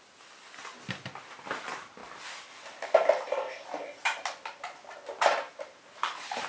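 Handling noise: a run of knocks, taps and rustles as a small boxy charger is set down on a table and other gear is picked up.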